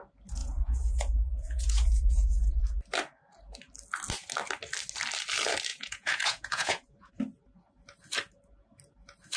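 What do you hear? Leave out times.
Cardboard phone-box packaging and plastic wrapping being handled: irregular rustling, crinkling and tearing with small knocks, in clusters separated by quiet gaps.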